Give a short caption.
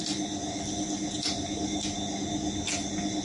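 Close-up eating sounds of a man eating roti and chicken curry by hand: irregular sharp clicks and smacks of chewing, with fingers picking food from a steel plate and bowl, over a steady background hum.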